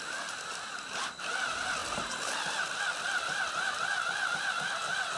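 Cordless drill spinning an abrasive nylon cylinder brush through a Yamaha Raptor 700R's Nikasil-coated aluminium cylinder bore, a steady whir with a wavering pitch. The brush is scrubbing the bore clean and knocking down high points, not honing it.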